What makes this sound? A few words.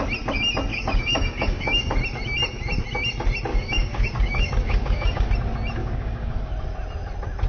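engine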